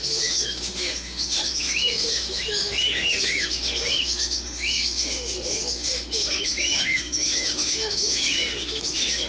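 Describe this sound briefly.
A crowd of caged budgerigars chattering, a dense, unbroken mix of short high chirps and warbling calls, over a steady low hum.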